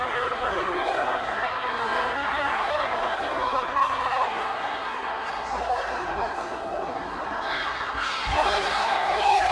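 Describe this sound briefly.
Many indistinct voices talking and calling out, echoing in a large sports hall, with a few dull thuds now and then.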